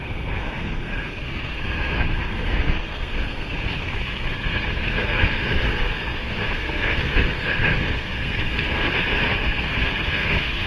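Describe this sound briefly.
Shallow floodwater sloshing and draining around a leaf-clogged street storm-drain grate as debris is cleared, with a low wind rumble on the microphone.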